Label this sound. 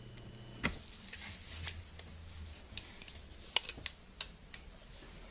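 spindle motor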